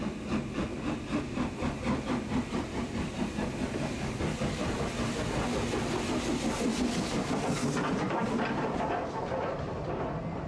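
Southern Railway Schools class 4-4-0 steam locomotive No. 30926 Repton moving slowly past close by. Its sharp exhaust beats, about two to three a second, give way to a loud steady hiss of steam at the cylinders as it draws level, then the sound fades near the end.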